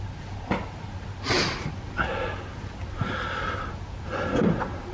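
A man breathing hard with quiet strained grunts while working by hand, over a few light clicks of metal parts. The sharpest click comes about four and a half seconds in.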